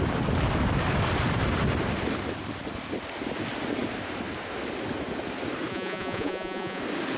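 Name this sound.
ocean waves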